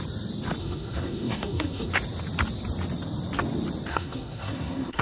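Footsteps on a dirt trail, an uneven tread about every half second, over a steady high drone of insects.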